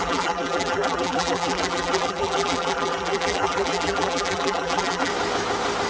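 John Deere 720 two-cylinder diesel tractor engine running steadily.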